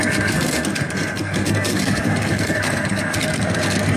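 Coin-operated kiddie speed-boat ride running: a steady engine-like hum with rapid irregular clicking over it.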